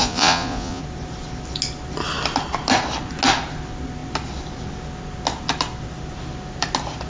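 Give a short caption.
Computer keyboard being typed on in irregular, scattered keystrokes.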